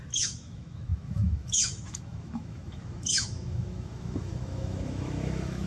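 Three short, high-pitched chirps, each sweeping sharply downward, about a second and a half apart. In the second half a low engine hum from a vehicle grows and holds steady.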